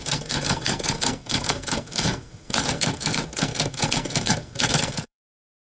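Typewriter keys clacking in a fast, uneven run of strikes, with a short pause about halfway through, stopping abruptly near the end.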